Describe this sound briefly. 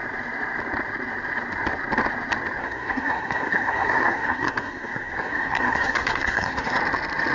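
Sled runners sliding and scraping over packed snow at speed in a steady hiss, with a few sharp knocks as the sled hits bumps in the track.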